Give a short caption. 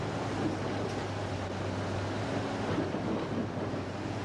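Heavy diesel engines of a Liebherr R962 Litronic crawler excavator and Mercedes dump trucks running, a steady engine drone that shifts abruptly several times.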